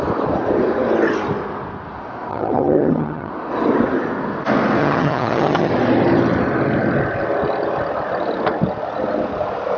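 Cars passing a moving bicycle, each swelling and fading away, with wind rushing over the microphone.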